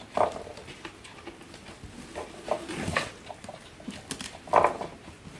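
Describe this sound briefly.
Kittens moving about: faint scattered pattering and rustling.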